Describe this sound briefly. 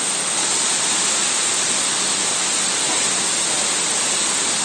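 Heavy rain pouring steadily, a dense even hiss.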